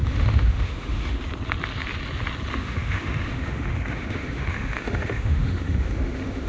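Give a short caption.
Outdoor ambience of wind on the microphone: an uneven low rumble under a steady hiss, with scattered light clicks and crackles.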